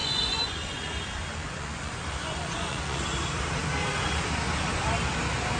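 Steady road traffic and engine rumble heard from the open upper deck of a moving tour bus in city traffic, with faint voices.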